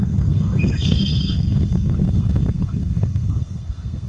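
A red-winged blackbird gives one short buzzy call about a second in, over a loud low rumble with crackling that fades near the end.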